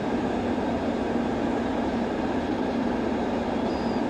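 Steady background hiss with no distinct events: room tone or recording noise.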